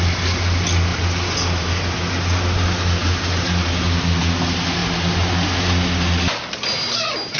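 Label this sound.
machine hum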